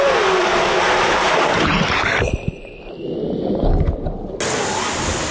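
Rushing, splashing water inside an enclosed tube water slide as a rider goes down it, then a heavy splash as she drops into the pool about two seconds in. The sound goes muffled, heard from underwater, for about two seconds before coming back clear.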